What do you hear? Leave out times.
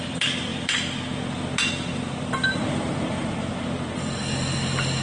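Hammer blows on a steel drift at an Iseki Landhope TU175F tractor's front axle hub housing, metal striking metal. There is a single sharp strike.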